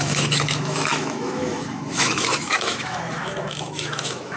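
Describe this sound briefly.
Hands handling the cardboard phone box and its packaging: scattered light clicks, taps and rustles of card and paper.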